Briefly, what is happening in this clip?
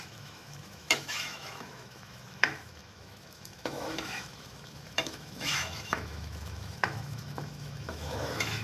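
Semolina upma bubbling in a nonstick pan as a plastic spatula stirs it, with frequent sharp clicks and scrapes of the spatula against the pan, while the mixture thickens. A low steady hum runs underneath.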